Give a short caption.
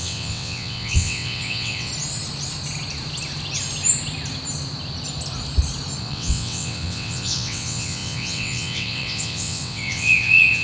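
Outdoor springtime ambience of songbirds.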